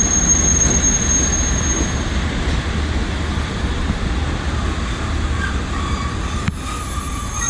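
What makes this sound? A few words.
freight train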